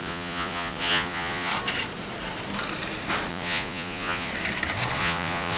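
Scissors snipping through paper in short, irregular cuts, with the paper rustling. About five seconds in, a low steady tone comes in.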